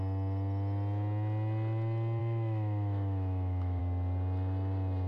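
Loudspeaker driven by a function generator with a low, buzzy tone while a puddle of cornstarch-and-water oobleck sits on its cone. The pitch rises slightly a little before halfway and then settles back down.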